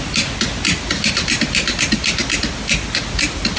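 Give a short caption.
Small battery toy Godzilla robot walking on a hardwood floor.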